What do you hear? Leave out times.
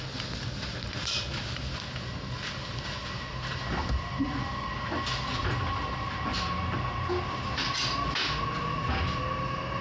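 Interior of a moving electric train: a steady low rumble with scattered sharp clicks and knocks.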